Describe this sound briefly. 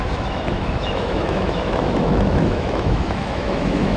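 Wet city street ambience: a steady wash of traffic noise with a heavy low rumble.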